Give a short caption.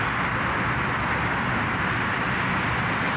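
Steady road traffic noise, an even wash of sound with no distinct events standing out.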